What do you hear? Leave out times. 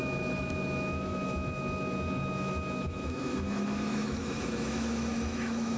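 The Embraer 145's rear-mounted Rolls-Royce AE 3007 turbofans running, heard from inside the cabin as a loud, steady whine over a low rumble.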